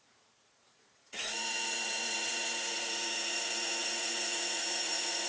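12-volt Firgelli linear actuator's motor whining steadily as it extends and pushes the transfer-table drawer out, starting abruptly about a second in.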